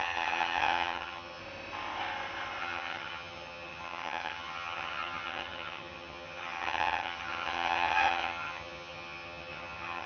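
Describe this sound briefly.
Wood lathe running with a steady hum while a turning gouge cuts a spinning maple spindle.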